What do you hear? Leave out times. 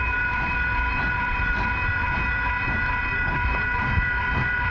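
Railroad grade-crossing bell ringing steadily.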